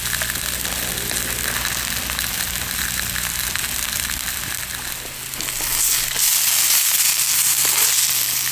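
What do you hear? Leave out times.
Vegetables sizzling and frying on a hot flat stone over campfire embers, a steady hiss full of small pops and crackles.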